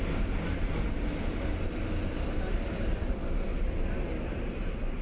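Diesel engine and road noise of a KSRTC Sarige bus, heard from inside the cabin while it drives: a loud, steady, low rumble.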